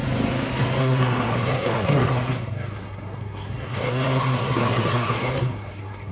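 Juki industrial sewing machine running as it stitches a seam in umbrella canopy fabric, in two spells of a couple of seconds each with short pauses between.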